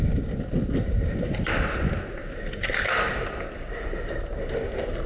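Footsteps and body movement crunching on rough ground, with two sharp knocks, one just under two seconds in and a double one about three seconds in.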